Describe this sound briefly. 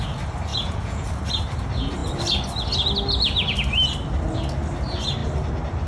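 Miniature Schnauzer puppies making small dog sounds as they play. Frequent short bird chirps come in clusters throughout, over a steady low background hum.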